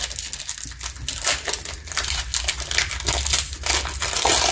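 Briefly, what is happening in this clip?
Trading card pack wrappers being torn open and crinkled by hand. A few short crackles come first.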